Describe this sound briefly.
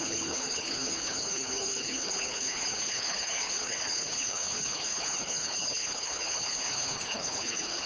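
Steady chorus of insects trilling in a high, finely pulsing drone over an even hiss of flowing river water.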